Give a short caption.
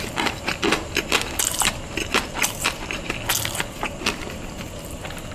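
Close-miked chewing of a hand-fed mouthful of red rice and curry, quiet overall, with scattered sharp crunches and wet mouth clicks.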